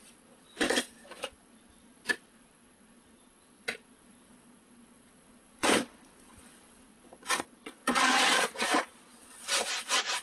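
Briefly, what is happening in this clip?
Work with stone and cement on a concrete slab.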